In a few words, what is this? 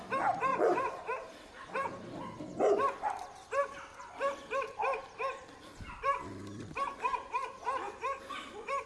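dog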